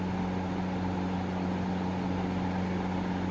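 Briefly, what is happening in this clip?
Steady low electric hum of a running motor, such as a fan, holding one pitch without change.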